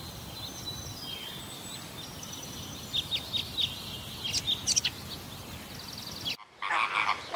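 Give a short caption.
Outdoor ambience with faint high bird chirps.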